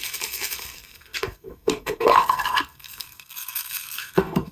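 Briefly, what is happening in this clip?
Hands handling makeup and slime ingredients: separate bursts of crinkling, crackling and tearing with scattered sharp clicks, between quiet gaps.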